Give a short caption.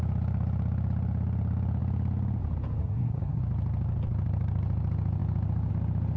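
Harley-Davidson Breakout's V-twin engine running steadily under light throttle as the motorcycle rides along, with brief changes in engine note a few times as the throttle changes.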